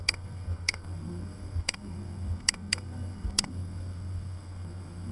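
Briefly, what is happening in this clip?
About eight short, sharp clicks at irregular intervals from a computer mouse and keyboard in use, over a steady low hum.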